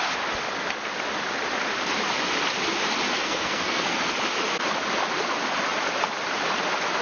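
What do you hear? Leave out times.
A small creek cascade rushing steadily over rocks close by.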